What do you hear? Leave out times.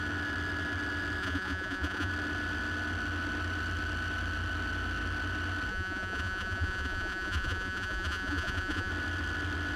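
Light turbine helicopter heard from inside the cockpit in flight: a steady high turbine whine over a low rumble, holding an even pitch and level throughout.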